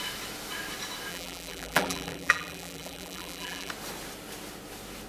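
Metal tongs turning spaghetti and beaten egg in a hot non-stick frying pan, with a steady sizzle from the pan and two sharp clicks of the tongs against the pan about two seconds in. This is the egg being tossed into the pasta off the heat to form the carbonara sauce.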